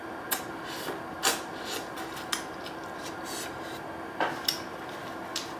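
Close-miked chewing of corn on the cob: scattered short, crisp crunches and mouth clicks, about one or two a second, over a faint steady hum.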